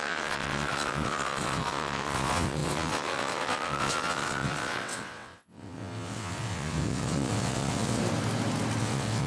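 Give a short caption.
Strong wind gusting.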